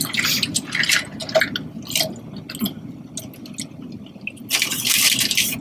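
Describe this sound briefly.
Close-miked chewing of fast food: soft wet mouth smacks and small crunches coming in scattered bursts.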